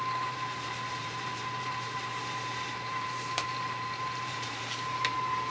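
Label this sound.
machine hum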